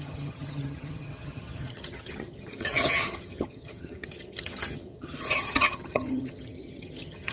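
Scraping and clinking of a knife and metal utensils as cut-up raw chicken is handled, in two brief bursts about two and a half and five seconds in.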